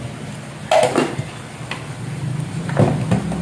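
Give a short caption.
Electric blender chopping shallots and garlic in a little water. A steady low motor hum runs with a few clicks and knocks.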